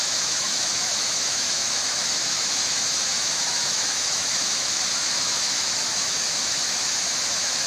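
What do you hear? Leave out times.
Waterfall: a steady rush of falling water, with crowd voices faintly underneath.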